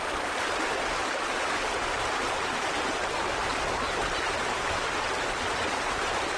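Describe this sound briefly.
A shallow, rocky river running over stones: a steady rush of flowing water.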